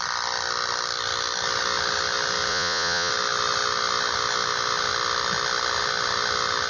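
Power-line noise sniffer's speaker, turned up to high sensitivity, playing the electrical noise on the mains line as a loud, harsh hiss over a buzzing hum. It cuts off suddenly near the end as the MIT Predator 6 noise trap is plugged in and filters the noise from the line.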